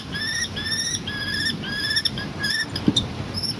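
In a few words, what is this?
kestrel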